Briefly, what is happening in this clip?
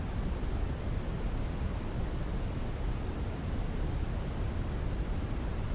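A steady rushing noise over a deep rumble, with no distinct crackles or pops.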